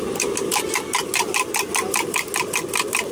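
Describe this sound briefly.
A spoon beating egg in a small steel tumbler.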